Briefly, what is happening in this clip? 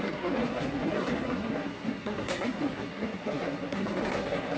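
Heavy rain pouring steadily, with many sharp, irregular taps of drops landing close by.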